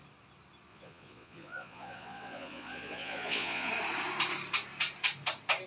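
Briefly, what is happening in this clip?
A motor vehicle passes on the road.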